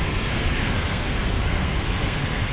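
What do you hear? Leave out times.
Pacific Ocean surf breaking on shoreline rocks: a steady rushing wash of waves and spray.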